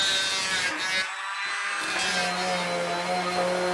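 Electric hand planer cutting a wooden wedge for about a second. From about two seconds in, a random orbital sander runs with a steady hum.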